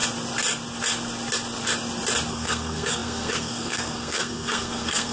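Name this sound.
grinder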